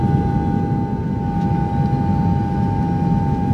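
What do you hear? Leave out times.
Steady cabin noise of a jet airliner in cruise: a low rumble of engines and airflow with a steady mid-pitched hum on top.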